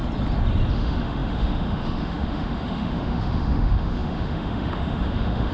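Steady low outdoor rumble of wind on the microphone and distant road traffic, with a few faint high chirps.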